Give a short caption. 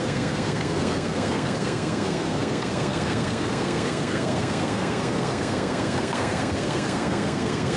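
Fast-flowing river water rushing steadily, churning white around wading legs and an inflatable raft.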